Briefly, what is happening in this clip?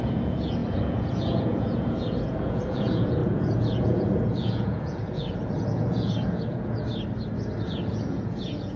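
Airplane passing overhead.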